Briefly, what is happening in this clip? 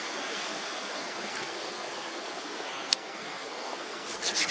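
Steady rushing noise of wind through eucalyptus foliage.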